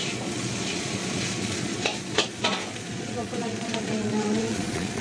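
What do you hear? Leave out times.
Fried rice sizzling in a wok while a metal spatula stirs and scrapes it, with frequent sharp clicks of the spatula striking the pan over a steady hiss.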